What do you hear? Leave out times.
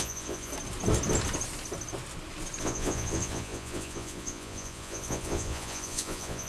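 An Amtrak Keystone Service train heard from inside the coach while it runs: a steady low rumble of wheels on rail, with frequent irregular clicks and knocks and faint high squeaks from the car.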